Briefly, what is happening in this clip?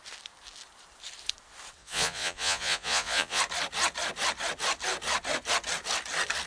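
Folding hand saw cutting through a dead branch in fast, even strokes.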